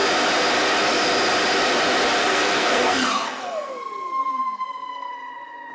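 Air blasted from a hose into a small gas turbine engine's intake, spinning its compressor wheel: a loud, steady rush that stops about three seconds in. The freed rotor then coasts down with several whining tones slowly falling in pitch.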